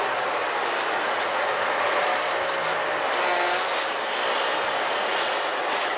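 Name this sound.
engine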